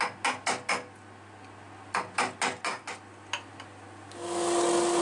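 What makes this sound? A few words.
hand tools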